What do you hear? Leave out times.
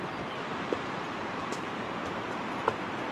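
Steady rushing outdoor noise of wind and distant surf, with three short faint chirps.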